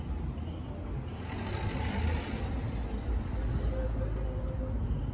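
Street noise: a steady low rumble, with a hissing swell about two seconds in.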